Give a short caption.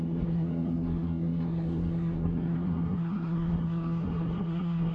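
Outboard motor of a small fishing boat running steadily at cruising speed, its hum holding one even pitch.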